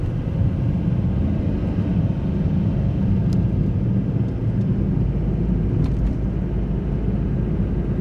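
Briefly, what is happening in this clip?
A car driving along a road.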